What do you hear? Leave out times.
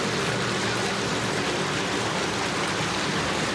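Corner spa bath with its jets running, the water churning and bubbling steadily, with a steady low hum beneath it.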